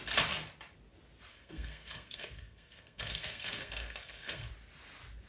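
Paper crinkling and rustling as a translucent protective sheet is handled, in short bursts: the loudest about half a second in, then a run of rustles from about three to four and a half seconds in.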